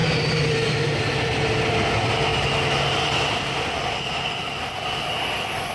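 NJ Transit GP40PH-2 diesel locomotive's EMD two-stroke engine running loud as it passes close by. Its low engine note fades after about three and a half seconds, leaving the steady rolling noise of the trailing passenger cars going past on the rails.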